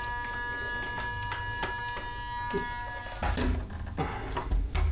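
Steady high-pitched electric whine from the RC compactor's small electric drive motors, which cuts off about three seconds in. Then come several dull knocks and clacks as the plastic model is handled on the workbench.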